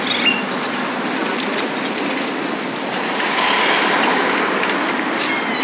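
Outdoor street ambience: a steady hiss of traffic and air, with a few faint high chirps near the end.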